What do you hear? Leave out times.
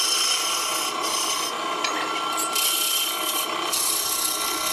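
Wood lathe turning a block of wood while a hand-held chisel cuts into it: a continuous hissing scrape that swells and drops as the tool bites, over a steady whine.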